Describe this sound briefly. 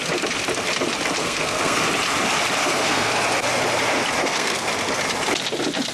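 Heavy hailstorm: hailstones about an inch across pouring down in a dense, steady clatter on pavement, parked cars and the ground.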